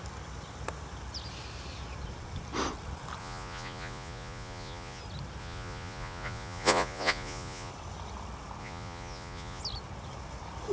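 Open-country ambience: a steady low rumble, a few faint high bird chirps, and scattered short sharp calls or clicks, the loudest two close together about six and a half seconds in.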